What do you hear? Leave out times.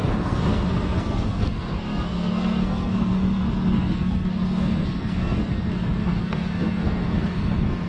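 Off-road vehicle riding along a trail: a steady motor tone over a dense rush of wind and trail noise.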